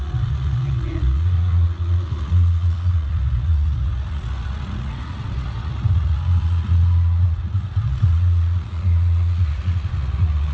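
Motorcycle engines running at low revs, a continuous uneven rumble that sits mostly in the low bass.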